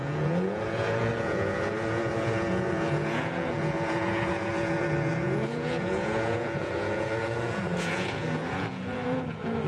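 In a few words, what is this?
drift car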